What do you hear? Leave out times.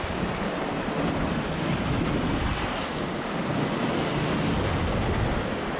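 Sea waves washing against shore rocks, the wash swelling and easing, with wind buffeting the microphone.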